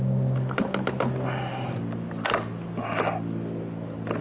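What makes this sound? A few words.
toy truck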